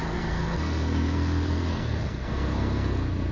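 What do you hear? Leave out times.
Motorcycle engine running under way, mixed with steady wind rush on the microphone from riding.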